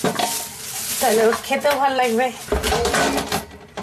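Kitchen clatter of metal and knocks at a steel sink as raw chicken is handled and cut on a boti blade, with a sharp knock about a quarter-second in. A voice talks through the middle.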